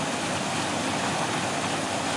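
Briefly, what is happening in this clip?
NS 920 combine harvester working through a standing crop: its engine and cutting and threshing mechanism give a loud, steady mechanical noise that stays even throughout.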